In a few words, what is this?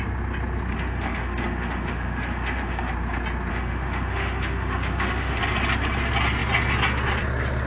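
backhoe loader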